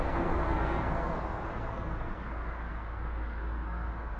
Rijeka, Croatia - Binaural Traffic
windshield EM172 + PCM-D50